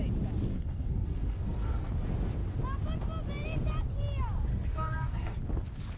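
Steady low rumble and hiss of snow spray and wind hitting a camera microphone held low over snow as the sleds are pulled along. From about two and a half seconds in, children's high voices call out several times over the noise.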